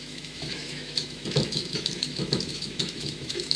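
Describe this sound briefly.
Victorinox Swiss Army knife awl being twisted and pushed into a coconut's fibrous shell: irregular scratching and crackling.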